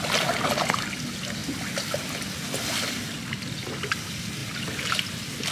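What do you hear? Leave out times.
Water trickling and splashing in short, irregular spurts around a small boat as a fishing set line is worked.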